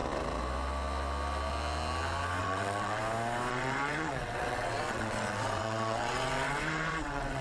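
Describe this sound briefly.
IAME X30 125cc two-stroke kart engine heard from onboard.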